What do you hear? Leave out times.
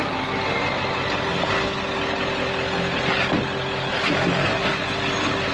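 Truck engine running steadily.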